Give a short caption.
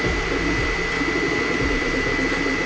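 Elegoo FDM 3D printer mid-print.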